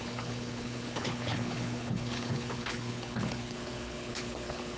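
A faint steady hum with scattered knocks and clicks, the two loudest about two seconds in and about three and a half seconds in.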